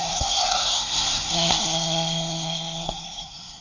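Rally car's engine going past through a hairpin bend, its note held at a fairly steady pitch, growing louder and then fading as it pulls away. Three sharp cracks are heard along the way.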